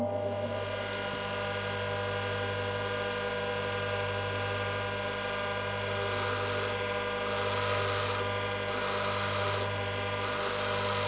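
Bench grinder running with a steady motor hum, and four grinding bursts of about a second each as a steel twist drill bit's tip is pressed against the white grinding wheel to sharpen it.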